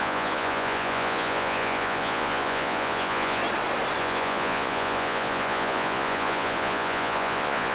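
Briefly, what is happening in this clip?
Mountain creek flowing: a steady rush of water, with faint small splashes here and there.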